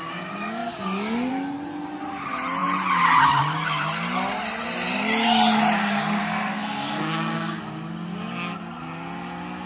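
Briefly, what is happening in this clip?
Drift cars on track, engines revving up and down in repeated swells as the drivers work the throttle, with tires skidding and screeching during the loudest passes.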